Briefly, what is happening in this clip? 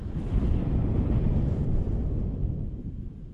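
Wind rushing over the camera microphone as a tandem paraglider flies, swelling and easing in strong surges.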